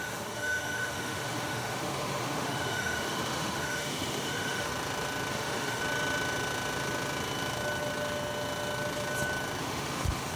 Sound effects > Other mechanisms, engines, machines
Whiney clicky clacky pump running. Recorded with my phone.
pumping, click, machine, pump, whine, clack